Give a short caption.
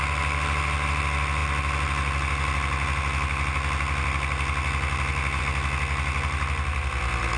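Paramotor engine running steadily at cruise power.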